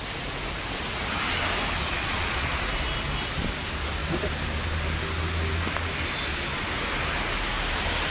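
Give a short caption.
Heavy rain falling on a paved street, a steady hiss.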